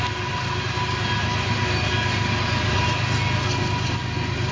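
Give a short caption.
Union Pacific AC45CCTE (GE ES44AC) diesel-electric locomotive pushing at the rear of a loaded coal train as it passes. A steady low engine drone and a steady high whine sit over the rolling rumble of the train's wheels on the rails.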